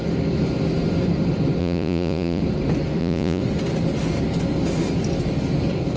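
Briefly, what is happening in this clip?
Jet airliner's engines at takeoff thrust heard from inside the cabin, with the rumble of the wheels rolling on the runway.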